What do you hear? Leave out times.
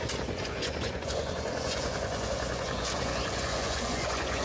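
Water splashing as people wade and run through knee-deep river water.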